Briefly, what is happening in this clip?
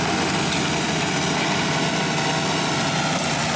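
Kubota U-55 mini excavator's diesel engine running steadily.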